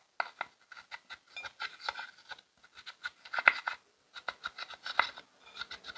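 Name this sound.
eyeshadow palette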